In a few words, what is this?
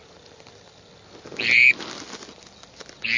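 duck; shotgun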